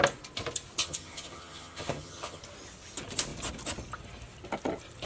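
Knife scraping the scales off a large river fish in a metal bowl: quick, irregular scrapes and clicks.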